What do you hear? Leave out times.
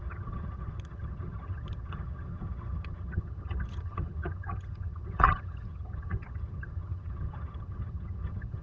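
Choppy waves slapping and splashing against a fishing kayak's hull, with wind buffeting the microphone as a steady low rumble.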